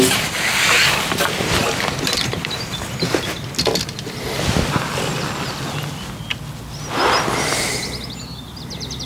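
Rustling and handling noises with a few small knocks as a freshly landed fish is taken out of a landing net and unhooked.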